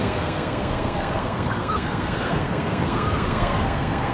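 Ocean surf breaking and washing in, a steady rush of churning water, with faint wavering bleats of Cape fur seal pups over it.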